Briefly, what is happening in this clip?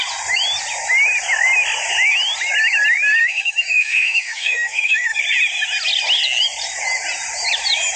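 A dense chorus of many small songbirds twittering and chirping, with quick rising and falling call notes overlapping one another without a break.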